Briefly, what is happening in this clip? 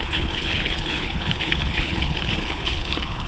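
Mountain bike rolling over a dirt and gravel trail.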